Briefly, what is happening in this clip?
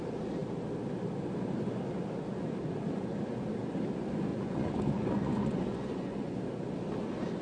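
Steady road and engine noise heard from inside a car cruising along a highway.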